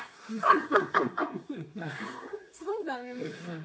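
A woman and a man laughing together, with a few spoken words mixed in.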